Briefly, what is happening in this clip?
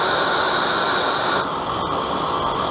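Homemade oil-fired forge burner with a new nozzle design running on vegetable oil: a loud, steady rushing hiss of the burning jet.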